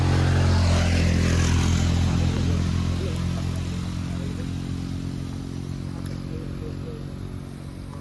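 A vehicle engine running steadily, loudest about a second in and then slowly fading away.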